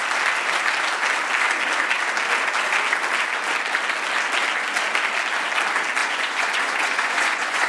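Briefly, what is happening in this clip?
Large audience applauding: dense, even clapping at a steady level.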